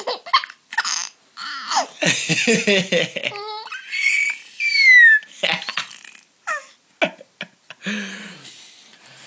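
A three-month-old baby laughing: a run of hearty laughs, then a high squealing laugh that falls in pitch, then shorter separate bursts that thin out near the end.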